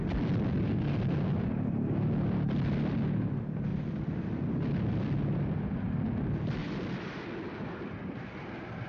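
Anti-aircraft gunfire and bursting flak shells in a dense, continuous rumble of explosions, with a few sharper reports standing out. It fades gradually toward the end.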